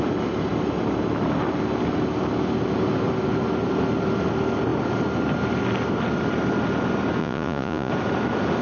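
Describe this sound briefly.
A car driving at a steady speed, heard from inside the cabin: a steady rumble of engine and road noise.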